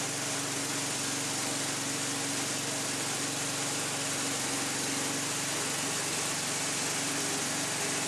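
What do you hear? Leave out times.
Air-cooled engine of a 1985 Wood-Mizer LT-30 band sawmill running steadily at an even speed.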